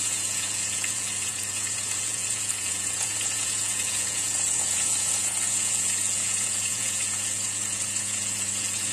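A steady electric hum with a high hiss over it, unchanging throughout.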